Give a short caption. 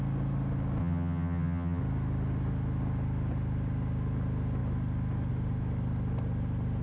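Motorcycle engine accelerating up through the gears.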